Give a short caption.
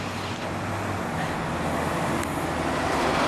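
City transit buses' diesel engines pulling away and accelerating, heard in three separate takes.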